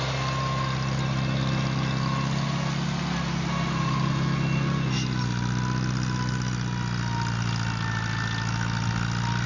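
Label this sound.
tractor engine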